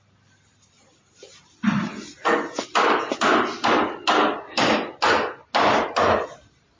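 A run of about ten sharp knocks, roughly two a second, each ringing briefly before the next, starting about one and a half seconds in and stopping shortly before the end.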